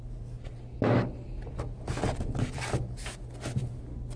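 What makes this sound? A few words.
paper handling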